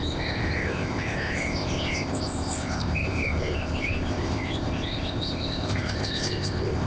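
A warbler singing from the reed bed: a fast, unbroken run of varied short chirps and whistles, over a steady low rumble.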